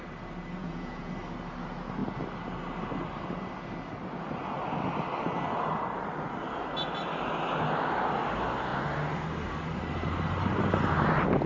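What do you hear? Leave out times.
Vehicle driving on a road.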